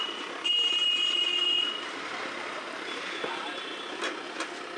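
A vehicle horn beeps twice, a short blast then one a little over a second long, over steady street background noise. Two light clicks follow near the end.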